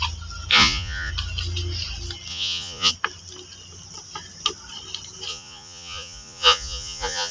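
Scattered clicks and light knocks of pieces of diced raw chicken being dropped by hand into an empty plastic blender jar and the plate handled against it, with one sharper plastic click about half a second in.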